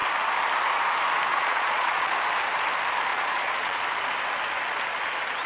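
Audience applauding, steady and even throughout.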